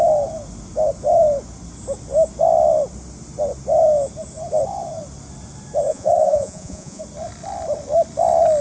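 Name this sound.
dove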